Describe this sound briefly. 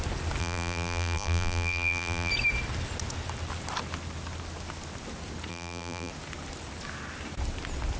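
Meltwater dripping and pattering on a wet driveway.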